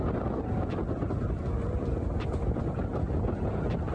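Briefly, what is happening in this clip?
Strong wind buffeting the microphone: a loud, steady low rumble that runs on without a break.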